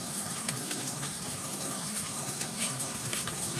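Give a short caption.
Kitchen range hood fan running steadily over fish pieces frying in a pan, with faint scattered clicks of a hand spice mill being twisted over the pan.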